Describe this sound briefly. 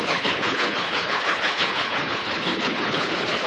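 Narrow-gauge steam train climbing a grade with a mid-train helper locomotive.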